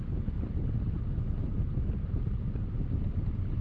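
Steady rush of air from the 2008 Cadillac CTS's HVAC blower on heat, with air buffeting the microphone in the driver's footwell and the engine idling underneath.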